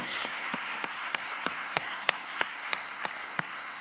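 Congregation applauding in praise, with one pair of hands clapping steadily about three times a second above the crowd's applause, which fades near the end.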